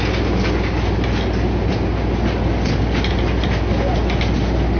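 Steady low machine hum with many short clicks and rustles over it.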